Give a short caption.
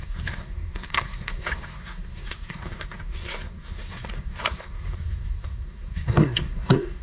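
Dry sticks and split bamboo clattering and crackling as they are laid by hand for a fire.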